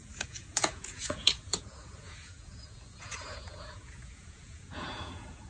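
Oracle cards being handled and swapped by hand: a quick run of light clicks and taps about half a second in, then two soft sliding swishes, one in the middle and one near the end.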